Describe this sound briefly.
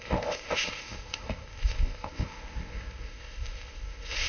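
Low rumble of wind and handling on a head-mounted camera microphone.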